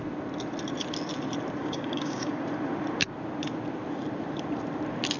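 Storm Thunder Barra lure being shaken by hand, its rattle balls inside the hollow plastic body giving a steady fine rattle, with one sharp click about two and a half seconds in and quicker, denser clicking near the end.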